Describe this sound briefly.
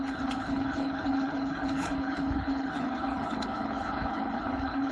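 Small electric feed pellet extruder running: a steady motor hum, with a few sharp clicks scattered through it.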